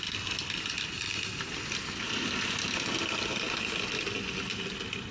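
Model train, a steam-outline locomotive hauling coaches, running past on the track: a rapid, irregular clicking and rattling of wheels over the rails with a mechanical whirr, growing to its loudest about two and a half to three and a half seconds in as the train passes, then fading.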